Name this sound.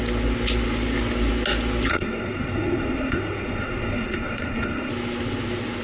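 spoon and bowl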